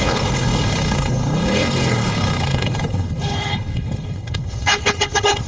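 Horn honks over a steady rumbling, traffic-like noise: one short honk about three seconds in, then a quick string of short honks about four and a half seconds in.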